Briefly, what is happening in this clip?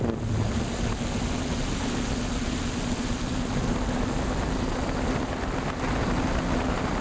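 DJI Flamewheel multicopter's electric motors and propellers humming steadily in flight, heard from the GoPro on board, over a rush of air noise.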